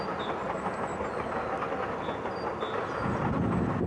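Steam train running along the line, heard from afar as a steady rumble of the locomotive and coaches on the track. Near the end a gust of wind buffets the microphone.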